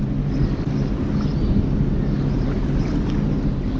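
Steady low motor drone with an even wash of wind noise, unchanging throughout.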